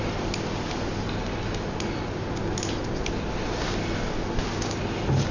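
Several people picking fresh herbs by hand: soft rustling with scattered small snaps and clicks as leaves are pulled and stripped off the stalks into small bowls.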